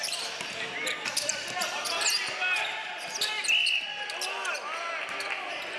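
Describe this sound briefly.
Basketball game sounds in an echoing gym: a basketball bouncing and hitting on a hardwood court, sneakers squeaking, and players and spectators calling out and talking throughout.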